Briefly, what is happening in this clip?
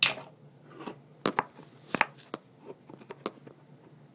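Handling noise from a phone being gripped and moved about while it films: irregular clicks, taps and rubs against the microphone.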